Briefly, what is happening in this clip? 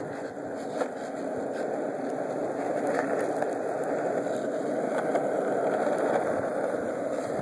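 Longboard wheels rolling on asphalt.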